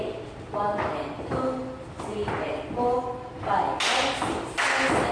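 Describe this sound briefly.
A voice runs on and off over boot steps tapping and thudding on a wooden floor.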